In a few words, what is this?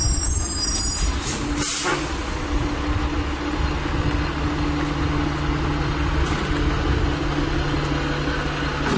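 garbage truck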